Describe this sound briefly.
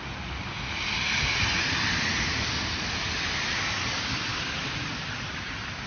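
Street traffic.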